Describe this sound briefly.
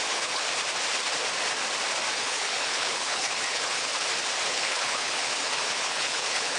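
A single stream of water falling from a stone spout and splashing steadily into a shallow stone pool, a constant hiss of splashing water.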